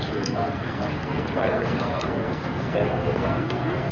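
Indistinct voices of spectators and players chattering in the background, with no single sound standing out.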